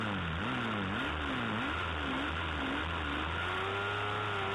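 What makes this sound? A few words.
motorcycle engine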